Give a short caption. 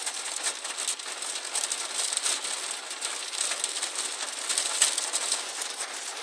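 Heavy rain pattering on the roof and glass of a car, heard from inside the cabin.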